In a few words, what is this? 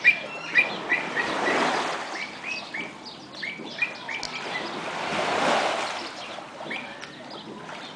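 waves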